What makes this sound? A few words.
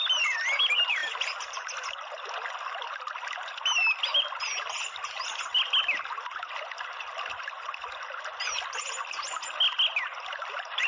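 thrush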